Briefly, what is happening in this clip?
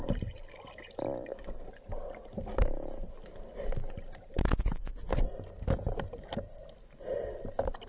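Underwater sound from a diver's action camera: muffled knocks and clicks of gear and water moving against the camera housing, irregular throughout, over a faint steady hum.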